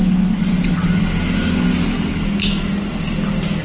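Close-miked eating by hand: wet squishes of rice and curry being mixed with the fingers on a steel plate, with chewing and a few sharp mouth clicks or smacks, over a steady low hum.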